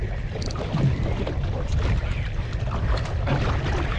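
Wind buffeting the microphone, with sea water washing against a small outrigger boat.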